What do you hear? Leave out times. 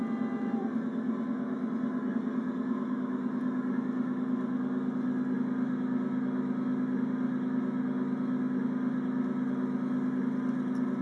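Simulated locomotive engine sound from a computer played through stereo speakers.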